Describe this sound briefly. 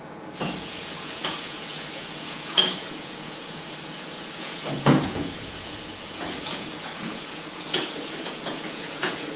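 Kitchen tap running into a stainless-steel sink during dishwashing, with scattered clinks and knocks of dishes and pans.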